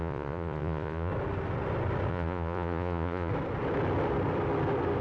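Steady drone of an airship's engines over the hiss of an old film soundtrack, slowly growing louder.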